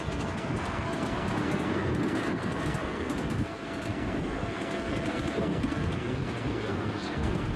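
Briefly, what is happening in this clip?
Ride-on miniature train hauled by a miniature Class 43 HST locomotive running along the track, heard from a passenger car: a steady running rumble of the wheels on the rails, with a faint whine for much of the time.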